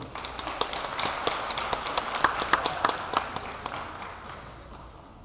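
Audience applauding, with some sharp claps close by, dying away over the last two seconds.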